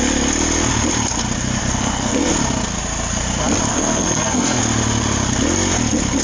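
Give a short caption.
Dirt bike engine running hard along a rough trail, its pitch rising and falling as the throttle changes, with scattered sharp knocks as the bike hits the ground.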